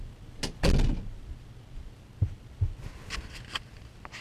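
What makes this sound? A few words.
door and footsteps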